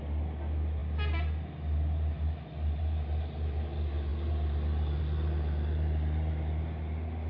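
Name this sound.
truck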